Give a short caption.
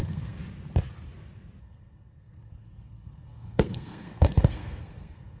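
Aerial fireworks display.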